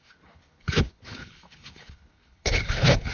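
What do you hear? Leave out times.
Short shovel digging into loose sand: a couple of single scrapes and thuds.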